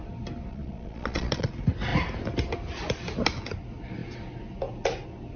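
Scattered light clicks and taps from handling, a dozen or so bunched between about one and five seconds in, over a low steady hum.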